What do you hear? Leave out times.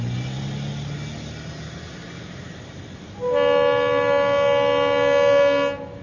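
Florida East Coast Railway diesel freight locomotive approaching.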